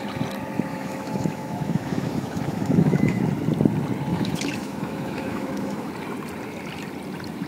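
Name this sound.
water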